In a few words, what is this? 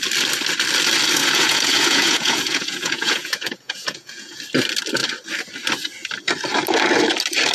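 packaging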